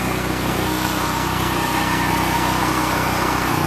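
Portable 5000-watt gasoline generator running steadily, then switched off about three and a half seconds in, its engine winding down in slowing chugs.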